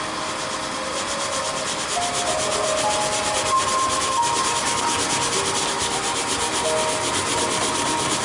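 Pencil lead rubbing back and forth on paper, shading an area with an even tone. The rubbing is steady and faint, getting a little louder from about one and a half seconds in.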